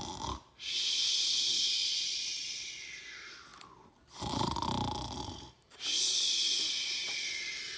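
A person imitating loud snoring: two snores, each a short rumbling in-breath followed by a long hissing out-breath that slowly fades away.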